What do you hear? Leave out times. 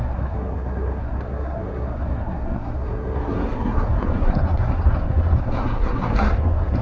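Scania K124 360 coach's six-cylinder diesel engine and road noise heard from the driver's cab while driving.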